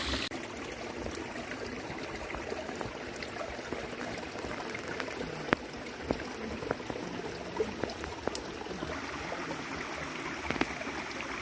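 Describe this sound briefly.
Small waterfall running low, trickling over a rock ledge into a shallow stony pool, a steady rush and splash of water.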